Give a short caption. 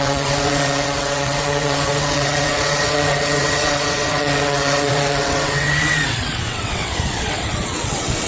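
Electric random orbit sander running steadily while it sands CNC tool-mark ridges off a wooden centerboard, with a rubbing hiss from the pad on the wood.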